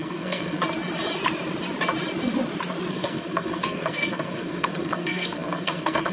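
Metal spoon clinking against an aluminium pot while stirring saba bananas in coconut milk: irregular light taps and clinks, some ringing briefly, coming more often near the end.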